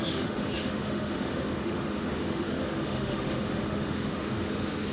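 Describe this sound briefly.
Road traffic on a city street.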